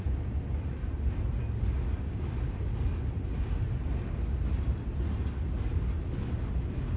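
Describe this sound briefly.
Double-stack container freight train rolling across a bridge: a steady low rumble of wheels on rails.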